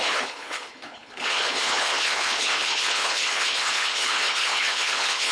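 Hand sanding block with sandpaper rasping over hardened Bondo body filler on a car's quarter panel extension. One short stroke comes at the start, then after a brief lull it settles into continuous quick, even strokes, several a second, from about one and a half seconds in.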